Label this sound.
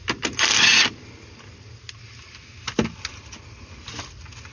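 impact wrench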